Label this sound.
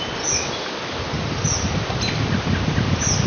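songbird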